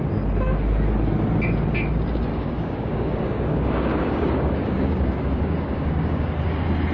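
Steady traffic noise: a continuous rumble of passing vehicles.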